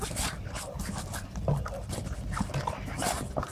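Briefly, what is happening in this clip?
A small pack of Boston terriers playing, jumping at a hanging ball: irregular dog breathing and scuffling paws on dirt, with scattered short clicks and knocks.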